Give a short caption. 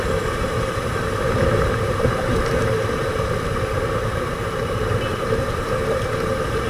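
Steady drone and road rumble of a moving vehicle in traffic, heard from on board.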